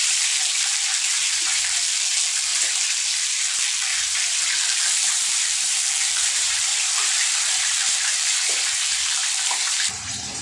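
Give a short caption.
Marinated chicken pieces shallow-frying in hot cooking oil in a frying pan: a loud, steady sizzle.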